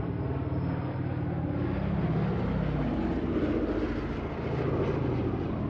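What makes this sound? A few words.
aircraft engine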